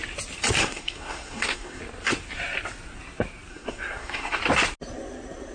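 Footsteps on a rocky mountain trail: a handful of irregular crunching steps, about one a second, that stop abruptly about four and a half seconds in. After that only a faint steady hum remains.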